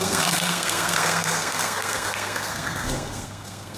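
Audience applauding, fading out about three seconds in.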